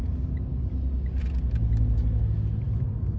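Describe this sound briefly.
Road and engine rumble inside a moving car's cabin, gradually getting quieter as the car slows.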